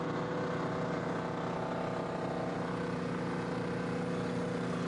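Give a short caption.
Small engine and power tool running steadily, with a fast rattle in the first part.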